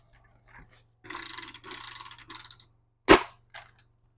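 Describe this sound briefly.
Plastic toy dart blaster being handled.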